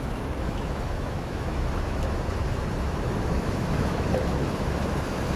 Rocks and waves, Very hot weather, Traffic Sound
Zoom H6+ Rode NT4